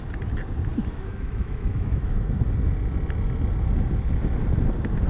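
Wind buffeting the microphone over the running engine and road noise of a motorcycle being ridden at steady speed, getting a little louder about two seconds in.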